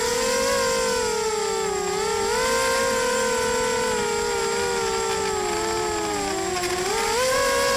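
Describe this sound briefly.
Brushless motors and propellers of a Wasp 280 FPV quadcopter, heard close from its onboard camera: silent on the ground.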